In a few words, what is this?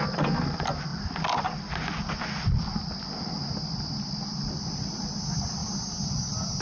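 insects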